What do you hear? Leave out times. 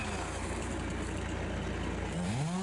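Gas chainsaw running at high revs while cutting into the trunk of a dead pine.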